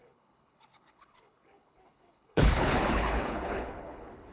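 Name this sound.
blast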